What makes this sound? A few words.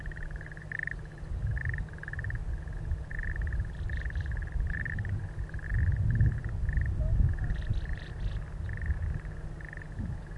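animal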